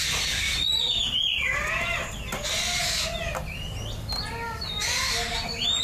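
Oriental magpie-robin (kacer) singing: a run of clear whistled notes, several sliding down in pitch, in one phrase near the start and another near the end. There is a single sharp click about midway.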